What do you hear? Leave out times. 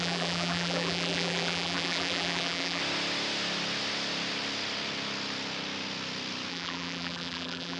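Multi-engine modified pulling tractor running at full throttle while it drags the weight-transfer sled down the track.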